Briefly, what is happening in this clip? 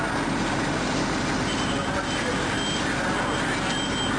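Heavy truck engines running steadily, with indistinct voices over them.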